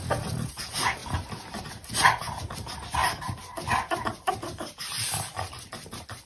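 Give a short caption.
Dog panting and making short, irregular vocal noises, many in quick succession.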